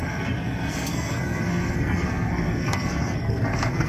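Car driving along the road, heard from inside the cabin: a steady, even drone of engine and road noise.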